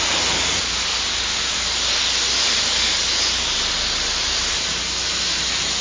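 Self-service car wash high-pressure wand spraying water onto a car's foam-covered body to rinse it off: a steady hiss of spray over a steady low hum.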